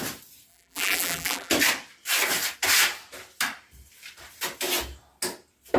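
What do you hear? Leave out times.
Trowel scraping and spreading tile adhesive across a rough cement wall in a series of short rasping strokes.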